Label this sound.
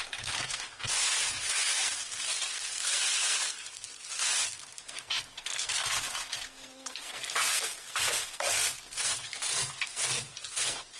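hatchet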